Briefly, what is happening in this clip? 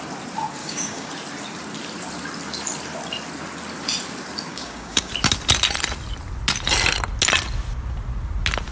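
Outdoor ambience: faint bird chirps.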